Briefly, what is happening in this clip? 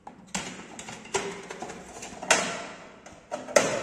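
Plastic clicks and knocks as the cover of a split air conditioner's control box is fitted back on and snapped shut. Several irregular clicks.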